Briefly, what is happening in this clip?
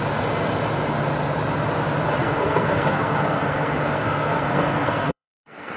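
Diesel engine of heavy construction machinery running steadily, a low even hum under broad rumbling noise.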